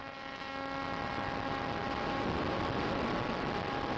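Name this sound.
model airplane motor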